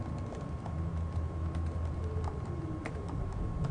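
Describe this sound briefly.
Computer keyboard typing: irregular, scattered key clicks as an email address and password are entered. A steady low hum and a thin high tone run underneath.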